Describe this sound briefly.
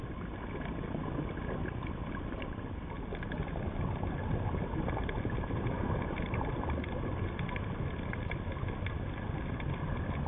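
Underwater ambience picked up by a camera in its housing on a night reef dive.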